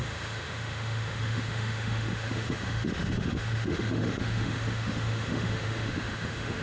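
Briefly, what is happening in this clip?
An approaching HŽPP diesel passenger railcar.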